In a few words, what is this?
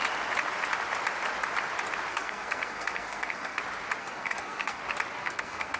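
applause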